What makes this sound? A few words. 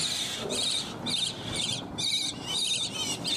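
myna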